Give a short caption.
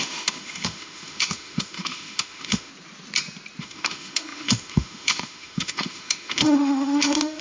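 Irregular metal clicks and knocks from working a chain and jack on an old rail.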